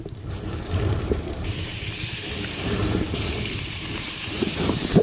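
Raw rainbow trout fillets laid into a hot frying pan on a portable gas camp stove, starting to sizzle about two seconds in and sizzling steadily from then on. A sharp knock comes near the end.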